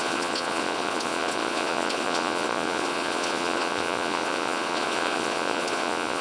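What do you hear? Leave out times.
Steady rain falling on a wet lawn and muddy ground: an even, unbroken patter with fine crackling drops and no let-up.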